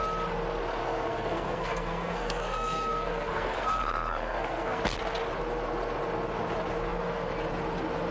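Skid steer engine running, heard from inside the cab, with its reverse alarm giving short beeps on and off as the machine backs up. A single sharp knock about four and a half seconds in.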